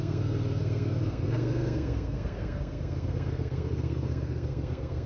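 Motorcycle engine running at low speed in traffic. It rises briefly about one and a half seconds in, then settles back to a steady, slightly quieter note.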